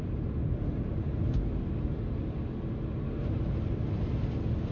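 Steady low rumble of a car driving on a snow-covered road, heard from inside the cabin: engine and brand-new snow tyres on the snowy surface. A single faint tick comes about one and a half seconds in.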